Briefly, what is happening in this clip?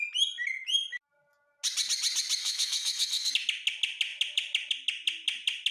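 Cucak ijo (green leafbird) singing loudly in bursts: clear whistled notes that slide up and down, mixed with fast chattering trills, with a few short pauses between phrases.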